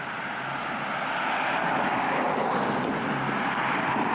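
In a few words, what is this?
car exhaust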